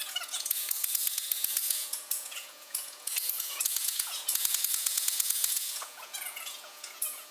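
Rapid metallic clicking and rattling from the brake cylinder rigging as it hangs on the crane over the locomotive truck frame. It comes in two runs of about three seconds each, with a short break between.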